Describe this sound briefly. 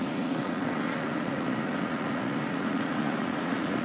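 Stone-cutting saw running steadily through a stack of red travertine slabs, a constant machine hum with a faint high whine.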